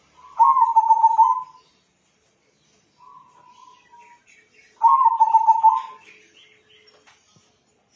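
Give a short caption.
Local crossbred zebra dove (perkutut) cooing.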